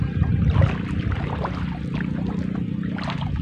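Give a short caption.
Water sloshing and splashing around people wading waist-deep, with scattered small splashes and drips over a steady low rumble.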